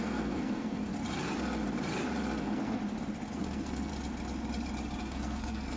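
1969 Chevrolet Nova SS's factory 396 cubic-inch big-block V8 (L78) idling, heard at the exhaust outlet. At the very end it is switched off and the sound dies away.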